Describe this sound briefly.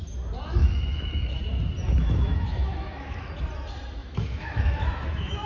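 Indoor volleyball rally in a reverberant hall.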